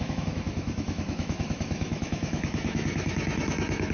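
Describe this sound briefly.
Diesel locomotive engine approaching with a fast, even throb that grows steadily louder.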